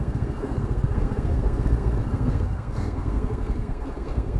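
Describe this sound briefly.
Royal Enfield Classic 350's single-cylinder engine running under way as the bike is ridden over a rough dirt track, the exhaust pulsing in a fast, even beat.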